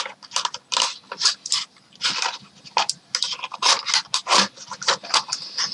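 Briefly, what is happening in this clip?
Packaging being picked at and peeled off by hand: irregular scratching, scraping and tearing of cardboard and plastic, with small sharp clicks. It is the clearing away of the pieces that block the screws holding a toy car in its display box.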